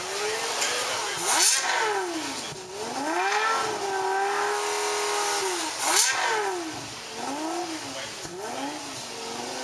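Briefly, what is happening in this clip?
Lexus LFA's V10 idling in neutral.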